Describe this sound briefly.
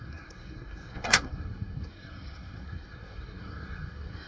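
Low rumbling background noise with two short, sharp knocks.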